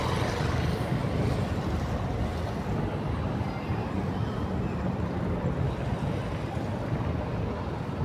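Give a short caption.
Steady low rumble of a car driving slowly through town streets, with engine and tyre noise on the paving.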